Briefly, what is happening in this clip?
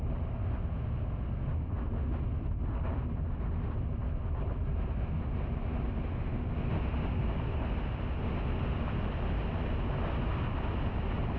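Car being driven: a steady low rumble of engine and tyres on the road.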